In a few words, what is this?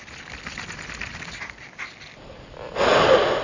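breathing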